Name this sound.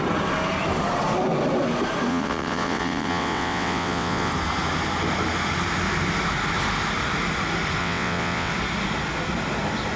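tram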